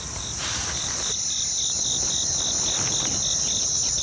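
Crickets chirping: a steady high drone with a pulsing trill about three times a second joining over a second in, fading in.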